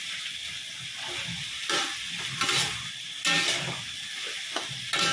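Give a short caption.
Sliced bitter gourd and chilli stir-frying in a steel wok.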